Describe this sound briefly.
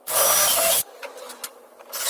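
Cordless drill boring pilot holes into pine 2x4 tabletop boards.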